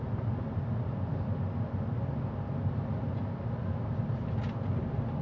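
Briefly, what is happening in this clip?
Bombardier Innovia ART 200 light-metro train running on elevated track, heard from inside the car: a steady low rumble with the hum of its linear induction motor, which on this train set sounds distorted.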